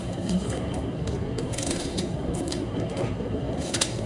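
Kitchen knife cutting onion chunks off into a blender cup: a few faint, scattered clicks and cuts, the loudest near the end.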